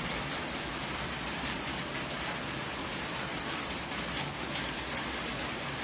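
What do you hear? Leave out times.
Heavy rain falling steadily, a dense even hiss.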